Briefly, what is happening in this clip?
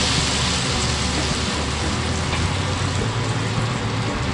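Hot gingelly oil with fried sundakkai vathal and curry leaves sizzling as it hits a pan of simmering tamarind kuzhambu.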